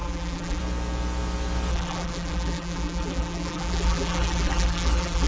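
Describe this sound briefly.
Steady electrical mains hum with a light hiss, unchanging throughout.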